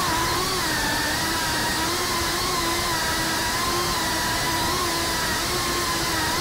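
FPV quadcopter's electric motors and propellers whining steadily at close range, as heard from the onboard camera, the pitch wavering a little with the throttle and rising briefly near the end.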